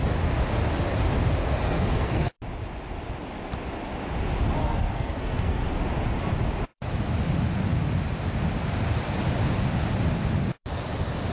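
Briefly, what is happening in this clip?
Surf washing onto a sandy beach, with wind buffeting the microphone in a heavy low rumble. The sound is broken by about six brief silent gaps.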